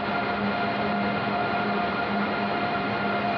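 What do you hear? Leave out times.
Steady electrical hum with several constant tones from electric trains standing at the platform with their onboard equipment running.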